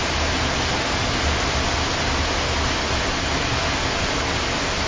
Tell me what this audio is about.
thunder noise 001
single thunder burst with light rain
thunder, field-recording, rain